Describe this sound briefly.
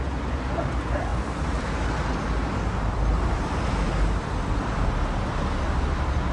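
Steady street traffic noise: car engines and tyres passing on a city road.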